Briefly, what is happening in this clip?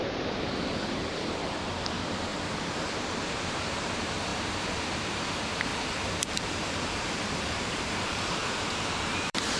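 Steady rushing of a river and waterfall in a rocky gorge, an even, continuous sound of falling water.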